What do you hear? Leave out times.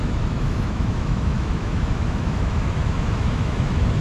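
Atlantic surf breaking on a sandy beach, a steady wash of waves, with wind buffeting the microphone.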